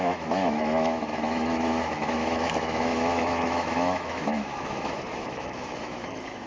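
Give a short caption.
Off-road motorcycle engine running under load, its note rising and falling with the throttle as it rides a rough dirt trail. A few short, sharp knocks cut in along the way.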